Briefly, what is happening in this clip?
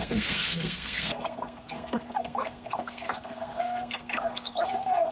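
Uncooked rice poured from a plastic bag into an aluminium mess tin: grains pattering and the bag crinkling.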